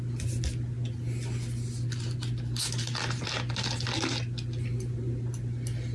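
Green plastic soda bottle handled and its screw cap twisted open: a cluster of crackling and clicking about two and a half to four seconds in, over a steady low hum.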